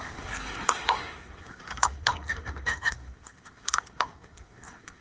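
Sharp metallic clicks and scrapes from a hand tool on battery terminals and cable ends while they are cleaned. The clicks come mostly in pairs about a quarter second apart, each with a short ring.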